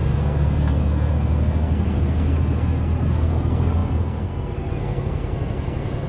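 A big truck's diesel engine running, with road noise heard from inside the cab as a steady low drone. The drone eases off a little about four seconds in and builds again near the end as the truck turns into the field.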